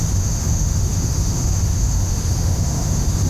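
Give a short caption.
Forest ambience.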